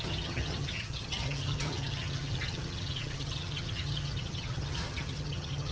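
Cashew nuts deep-frying in a large kadai of hot oil: a steady crackling sizzle over a low hum.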